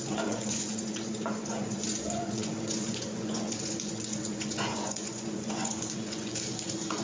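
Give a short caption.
Wooden spatula stirring boiled rice in a hot nonstick kadhai.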